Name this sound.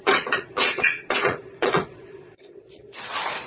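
ratchet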